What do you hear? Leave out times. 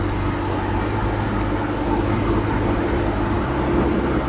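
A steady low mechanical hum with an even hiss, under the light scraping of a wooden spatula stirring eggs in a thick masala in a kadai.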